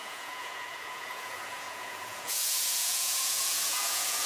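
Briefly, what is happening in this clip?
Light-rail train standing at the platform with a steady whine.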